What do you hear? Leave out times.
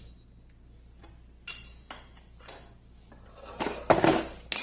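Sharp metallic taps and clinks from work on a lathe's cast-iron compound assembly clamped in a vise: two quick runs of about four ringing taps.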